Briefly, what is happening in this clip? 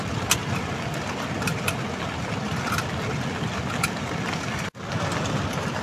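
Portable butane camping stove being set up and lit.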